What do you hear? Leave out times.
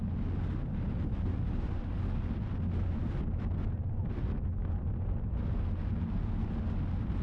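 Wind buffeting the microphone over the steady low rumble of a water taxi running at speed, with its engines and wake.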